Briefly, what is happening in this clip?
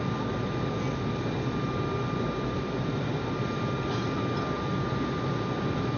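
Steady cabin noise of an Embraer 190 airliner on final approach, heard from a window seat by the wing: a constant low rush of airflow and engine sound from its General Electric CF34 turbofans, with a thin steady whine above it.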